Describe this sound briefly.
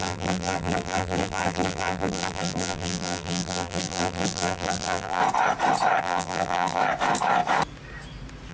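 Stone pestle (nora) rubbed back and forth over mustard seeds on a flat grinding stone (shil), grinding them to a paste.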